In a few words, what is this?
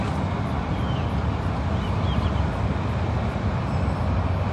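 ambience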